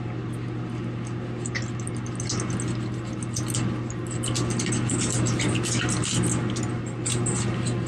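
Fillet knife sliding and scraping between skin and flesh of a northern snakehead fillet on a plastic cutting board, in a run of wet, scratchy little cuts that grows busier from about one and a half seconds in. A steady low hum sits underneath.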